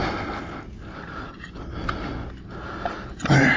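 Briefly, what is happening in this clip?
A man breathing heavily close to the microphone, with two loud breathy exhalations.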